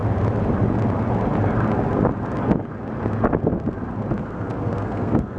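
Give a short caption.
Tuk-tuk engine hum and road noise heard while riding on the back of the vehicle, with wind buffeting the microphone and a few sharp knocks or rattles along the way.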